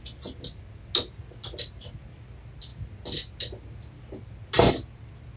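Kittens playing on a carpeted floor: scattered light clicks, taps and scuffles, with one louder brief rustling scuffle about four seconds in.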